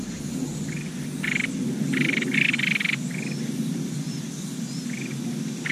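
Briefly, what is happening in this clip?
Collared finchbill nestling begging: a loud burst of high calls as it is fed.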